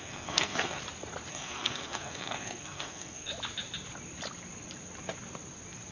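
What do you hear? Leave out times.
Steady, high-pitched drone of insects from the waterside vegetation, with a few sharp clicks over it.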